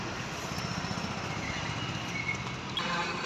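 Steady outdoor background noise, with a brief faint click about two and a half seconds in.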